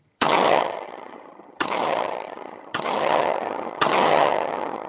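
Four shots from a Detonics Pocket 9, a straight-blowback 9mm pistol, fired about a second apart. Each shot is a sharp crack followed by a long fading echo.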